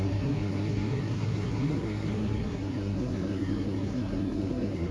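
Polaris ATV engine revved up, its pitch climbing briefly at the start, then held steady at high revs as the machine churns through deep mud.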